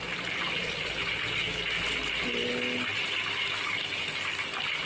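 Battered mackerel deep-frying in a wok of hot oil: a steady sizzle with many small crackles.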